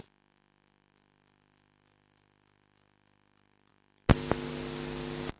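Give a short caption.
Aiwa VCR playing the blank gap between two recordings on a VHS tape.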